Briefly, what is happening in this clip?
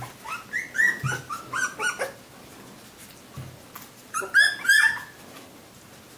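Newborn puppies squeaking and whimpering.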